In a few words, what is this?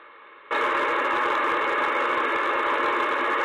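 radio static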